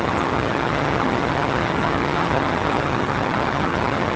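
Steady rush of river water tumbling over shallow rapids.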